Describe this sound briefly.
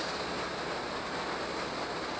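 Steady rushing noise of moving air, even throughout.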